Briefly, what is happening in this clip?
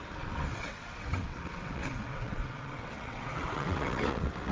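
VW Amarok's 3.0 V6 turbodiesel working under load as the pickup climbs a steep rocky dirt track, with tyres crunching and clicking over loose stones.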